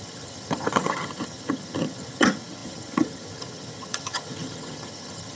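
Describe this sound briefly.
Plastic LEGO bricks clicking and knocking as a built model is handled and its parts opened and moved: faint, irregular clicks with a few louder clusters, over a low steady hum.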